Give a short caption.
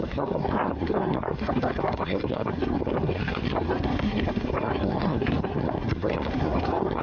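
Bicycle rolling fast over a rough gravel road, tyres crunching on loose stones and the bike rattling over the bumps, with wind buffeting the microphone.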